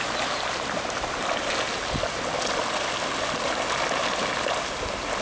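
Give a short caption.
Scalding hot-spring pool bubbling steadily, a continuous watery wash with many small pops.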